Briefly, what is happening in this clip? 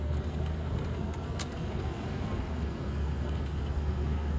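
1977 Plymouth Fury's engine idling steadily while the car stands still, a low hum under general road and traffic noise, with a few short clicks and two brief louder swells.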